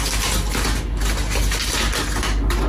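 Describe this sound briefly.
Plastic sugar packaging being handled and opened.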